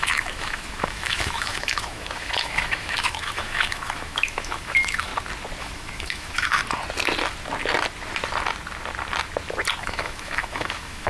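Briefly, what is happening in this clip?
Close-miked biting and chewing of crisp fried panipuri (golgappa) shells filled with spiced water: repeated sharp crunches with chewing in between.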